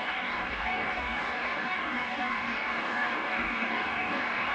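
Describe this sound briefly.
Steam locomotive hauling a train of coaches, working hard with a heavy exhaust, its steady noise growing slowly louder as it approaches.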